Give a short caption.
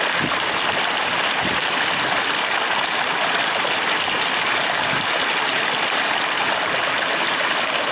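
River water pouring over rock and sticks at a small beaver-dam waterfall, a steady rushing and splashing that stays even throughout.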